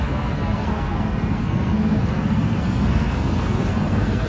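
Road traffic heard from high above: a steady low rumble of cars on the roundabout and roads below.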